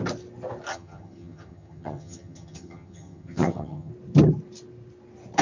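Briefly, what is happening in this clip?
Irregular knocks and clicks from a phone being picked up and handled.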